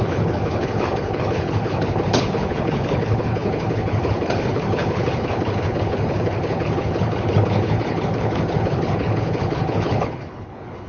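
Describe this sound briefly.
Brother Innovis BP2150L embroidery machine stitching a placement outline, its needle running at a fast, steady pace.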